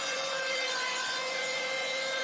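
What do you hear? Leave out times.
A power tool's motor running steadily on wood.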